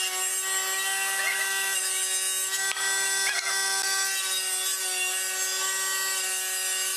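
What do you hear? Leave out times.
Old cast-iron combination machine's thickness planer running, its cutterhead whining at a steady pitch over the hiss of boards being planed and shavings cut.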